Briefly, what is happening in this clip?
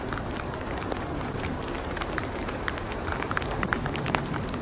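Steady outdoor hiss with many small, irregular ticks and crackles throughout, of the kind light rain makes pattering on leaves.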